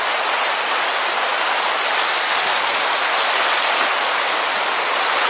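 Fast whitewater rapids rushing over boulders, a steady hiss of moving water.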